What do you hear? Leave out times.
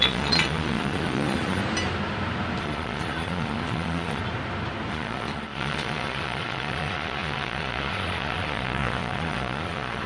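Scattered light metallic clicks and clinks of tools and parts being handled, over a steady low mechanical rumble.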